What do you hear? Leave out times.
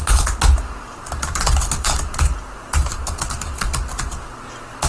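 Typing on a computer keyboard: an uneven run of key clicks in bursts, with short pauses between words.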